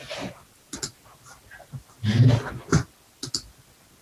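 A few faint computer clicks over near silence, with a short, louder thump about two and a half seconds in.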